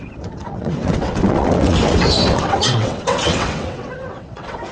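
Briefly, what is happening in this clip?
A flock of chickens in a wire-mesh run clucking and calling, with rustling and scuffling among them.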